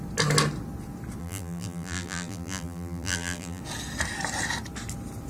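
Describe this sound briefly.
Metal shield cover of a power supply being handled and fitted back in place: a series of clicks, taps and scrapes of sheet metal against the housing.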